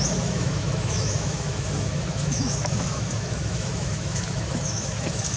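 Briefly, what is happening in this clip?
Outdoor ambience: a steady low drone like a distant motor.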